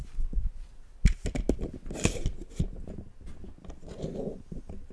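Handling noise on a phone's microphone as the phone is fixed to a tripod and aimed: irregular knocks and bumps, with a sharp knock about a second in and a brief rustle around two seconds in.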